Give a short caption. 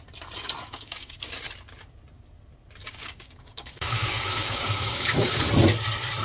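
Scattered knocks and clatters of kitchen handling.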